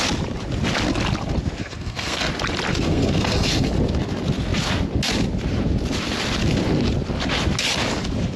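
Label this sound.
footsteps in snow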